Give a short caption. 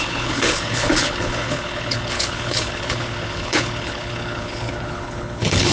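A steel cleaver knocking a few times on a wooden cutting board.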